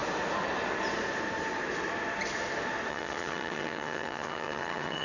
verona - stazione porta nuova
stazione porta nuova
22 October 2009, ~15:00